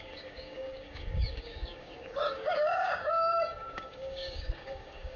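A desi rooster crowing once, a pitched cock-a-doodle-doo that starts about two seconds in and lasts just over a second.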